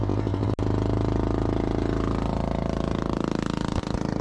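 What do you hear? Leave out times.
Motorized bangka outrigger boat's engine running steadily at a constant speed.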